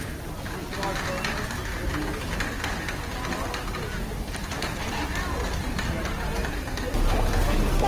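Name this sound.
voices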